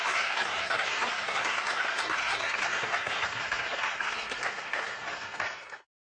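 Audience applauding, many hands clapping in a dense steady patter that cuts off suddenly near the end.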